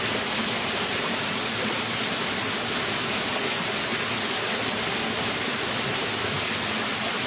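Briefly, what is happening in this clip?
Steady rushing of running water, such as a mountain stream, with an even high hiss over it.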